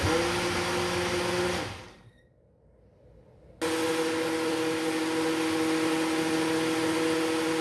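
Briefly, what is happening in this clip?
Ninja blender motor blending a milk, banana and oat smoothie in a single-serve cup.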